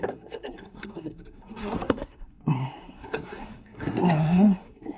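A man grunting and straining with effort while forcing an LED fog light bulb into its housing. There is rattling handling noise and a sharp click about two seconds in.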